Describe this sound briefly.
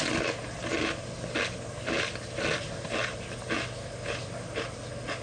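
Potato chips being chewed with the mouth close to the microphone.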